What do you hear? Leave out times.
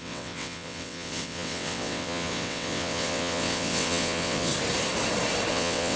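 Freight train's tank cars and covered hoppers rolling past with steady wheel rumble and intermittent flange squeal.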